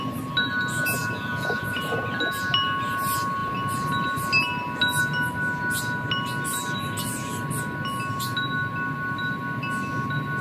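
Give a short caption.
Wind chime ringing in the breeze: several tones ring on and overlap while new, higher notes keep being struck.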